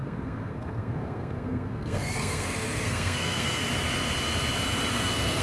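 Power drill driving a 1¼-inch screw into wood: the motor whine rises as it spins up about two seconds in, runs steadily for about four seconds, then stops.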